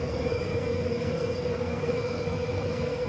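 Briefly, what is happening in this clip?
A steady machine hum with a constant high whine over a noisy rumble, unchanging throughout.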